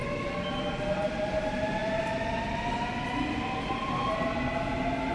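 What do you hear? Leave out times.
Daewoo-built Seoul Line 8 train with Alstom GTO VVVF inverter drive pulling away: the inverter and traction motors whine in several tones that climb in pitch, jumping up a step a few times as the train gathers speed, over a steady low rumble of the running train.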